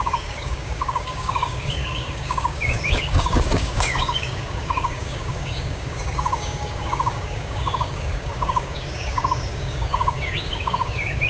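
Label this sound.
junglefowl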